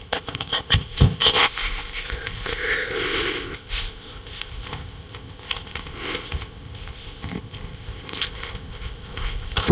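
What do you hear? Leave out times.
Small laser-cut wooden parts and a clear plastic disc handled and fitted together on a table.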